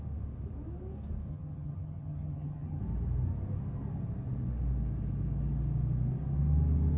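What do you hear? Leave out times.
2005 New Flyer D40LF transit bus's Cummins ISL diesel engine and ZF Ecomat II automatic transmission running.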